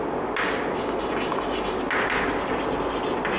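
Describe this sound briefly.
Chalk writing on a chalkboard, faint.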